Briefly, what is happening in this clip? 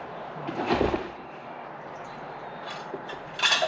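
Brass sink drain pipes being handled and fitted back together under a kitchen sink: scattered clinks, knocks and scraping.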